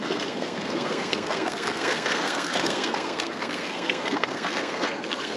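Lake water washing and lapping against the rocks of a breakwall: a steady, busy splashing with many small splashes.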